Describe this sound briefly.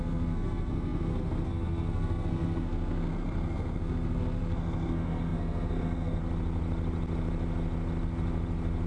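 Light aircraft's engine and propeller running steadily at idle while the plane stands still, heard close-up through a camera mounted on the tail.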